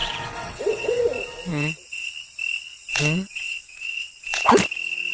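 Night ambience: an owl hooting twice, each hoot falling in pitch, over a high chirping insect call repeating about twice a second. A sharp knock comes near the end.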